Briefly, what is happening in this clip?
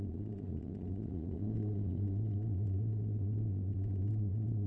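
Turboprop airliner's engines and propellers droning steadily, heard inside the cabin as the Dash 8 Q400 rolls along the runway, with a strong low hum.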